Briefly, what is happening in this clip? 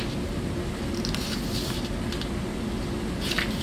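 Pages of a small paper guidebook being handled and turned, with soft rustles and scattered light ticks over a steady low room hum.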